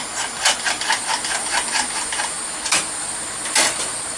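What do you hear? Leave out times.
Scattered, irregular sharp clicks and taps of hand tools and metal parts as wires are cut, stripped and fastened and a breaker is fitted into a residential electrical service panel.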